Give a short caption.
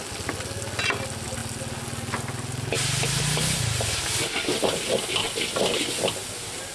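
Mee goreng mamak stir-frying in a wok over high heat: the noodles sizzle while the metal spatula clatters and scrapes against the wok.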